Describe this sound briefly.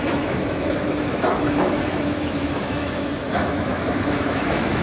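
Freight train's autorack cars rolling past at a grade crossing: a steady rumble and clatter of steel wheels on the rails, with a steady whine held over it.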